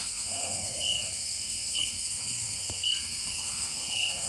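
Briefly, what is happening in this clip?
Night insects, crickets among them.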